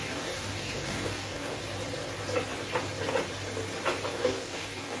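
Tap water running steadily into a plastic basin as it fills. A few light clicks and knocks come in from about halfway through.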